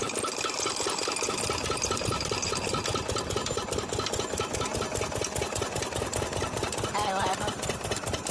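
10 hp diesel engine of a water pump set running at a steady speed, with a rapid, even chugging beat.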